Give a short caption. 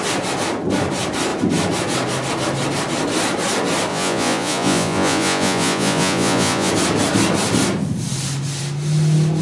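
Hand block sanding of body filler on a steel truck cab panel with a long sanding block and 80-grit paper, working out the coarser 36-grit scratches: rapid back-and-forth rasping strokes.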